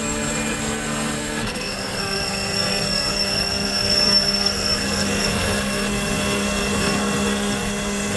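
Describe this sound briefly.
Porsche 911 GT3 R's flat-six racing engine heard from inside the cockpit, accelerating hard under full throttle: the note climbs steadily and drops sharply at each upshift, three or four shifts in all, the climbs getting longer in the higher gears.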